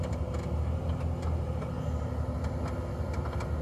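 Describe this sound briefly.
Diesel engines of a mini excavator and a Terex compact track loader running close by, a steady low engine hum while the excavator works its hydraulics to lever itself up onto the loader's track.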